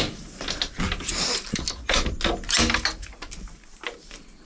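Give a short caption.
Irregular knocks, thuds and clatter of gear being handled in the back of a box truck: the rear door, footsteps on the metal step and cargo floor, and buckets and tools being shifted about.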